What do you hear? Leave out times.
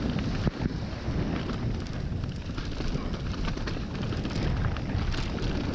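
Wind buffeting a helmet or chest-mounted GoPro's microphone at downhill speed, mixed with a mountain bike's tyres and frame rattling over a rough, rocky trail, with frequent small knocks.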